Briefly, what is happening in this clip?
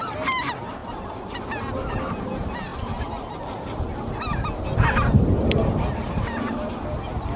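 Snow geese on the water calling with scattered short honks, some in quick runs.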